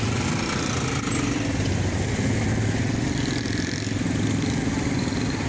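A motorcycle rickshaw and motorbikes running close by in street traffic, giving a steady engine hum.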